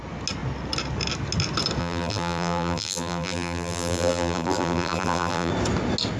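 Small metal clicks and clinks of a screwdriver and fingers working the return springs into a Preet tractor's rear disc brake plate. The irregular sharp ticks are loudest about two and a half seconds in, over a faint low hum.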